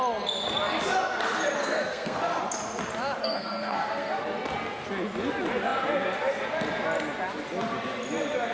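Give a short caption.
Basketball game sound in a gymnasium: a basketball dribbling on the hardwood floor, sneakers squeaking in short high chirps, and spectators' voices, all echoing in the large hall.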